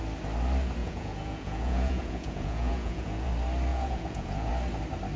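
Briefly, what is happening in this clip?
Auto-rickshaw's small engine running steadily as it drives through floodwater, heard from inside the open cab, with a steady hiss of heavy rain and water.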